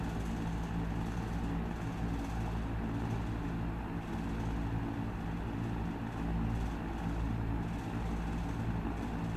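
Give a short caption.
Electric fan running steadily: a constant low motor hum under an even rush of moving air.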